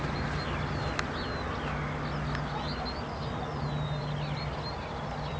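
Small birds chirping, many short high calls one after another, over a steady low hum. A single sharp click about a second in.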